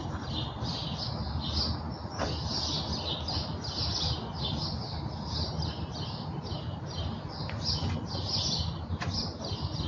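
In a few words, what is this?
bird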